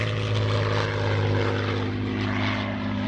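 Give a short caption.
P-51D Mustang's Packard Merlin V-12 engine running as the fighter passes overhead.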